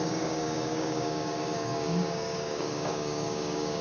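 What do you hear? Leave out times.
Small homemade DC motor running steadily, its coil rotor spinning with a steady buzzing whine from the paperclip brush contacts.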